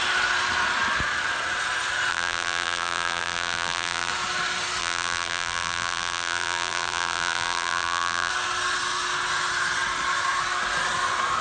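Märklin HO-scale model train, a GG1 electric locomotive with streamliner passenger cars, running on metal track with a steady whir of motor and wheels. It is louder near the start and the end, as the train passes close.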